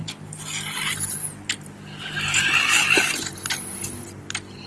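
Toy RC truck with a small electric motor driving across grass: the whir of its motor and gears, with tyre rustle and scattered clicks, grows loudest about two to three seconds in as it passes close by.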